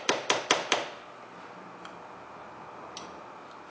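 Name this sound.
battery clip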